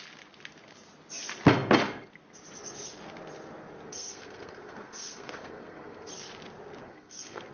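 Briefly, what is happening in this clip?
Handling knocks and clicks on a tabletop.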